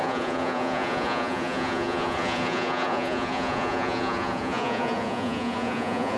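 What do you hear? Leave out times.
Police helicopter circling overhead, its engine and rotor giving a steady drone that carries on without a break.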